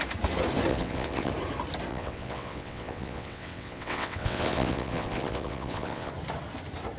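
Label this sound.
crimping machine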